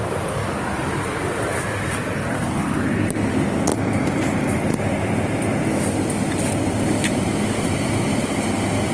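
Steady low rumble of outdoor urban background noise, with a few faint sharp clicks scattered through it.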